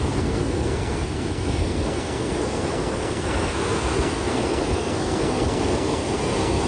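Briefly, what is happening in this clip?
Ocean surf breaking on a sandy beach.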